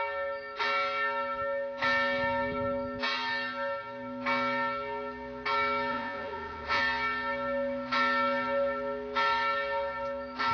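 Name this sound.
church bell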